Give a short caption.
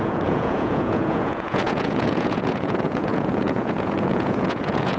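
Steady road and wind noise inside a moving vehicle at speed.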